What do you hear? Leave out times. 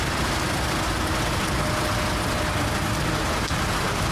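City road traffic noise.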